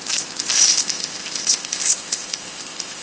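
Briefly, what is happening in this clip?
Stainless steel link watch bracelet clinking softly as it is handled and turned in the fingers.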